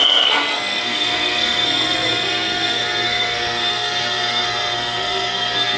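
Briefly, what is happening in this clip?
Steady electric hum of the electric commuter train at the platform, several fixed tones held throughout.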